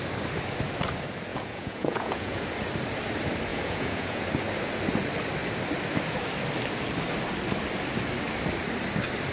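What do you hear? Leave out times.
Steady rushing of a rocky mountain stream.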